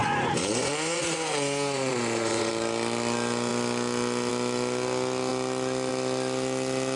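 Portable fire pump engine revving hard about half a second in, dipping briefly and then holding a steady high-revving note as it drives water into the hose lines.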